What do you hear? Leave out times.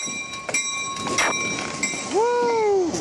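Freight train passing close by.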